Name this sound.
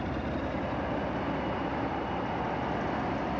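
diesel locomotive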